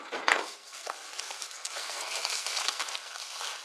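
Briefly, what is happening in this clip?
Footsteps crunching and rustling through dry brush and leaves.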